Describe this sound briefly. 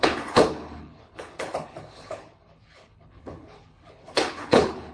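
Skateboard ollies on a wooden floor.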